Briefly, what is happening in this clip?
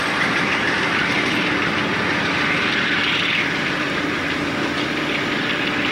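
DX class diesel-electric locomotive running steadily as it hauls passenger coaches past.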